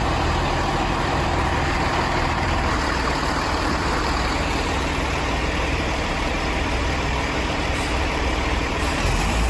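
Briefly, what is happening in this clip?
Chiltern Railways Class 165 diesel multiple unit drawing into the platform and coming to a stand, its underfloor diesel engines droning.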